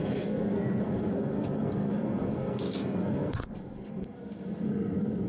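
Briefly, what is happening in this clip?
Steady drone of a blacksmith's forge running while the steel reheats.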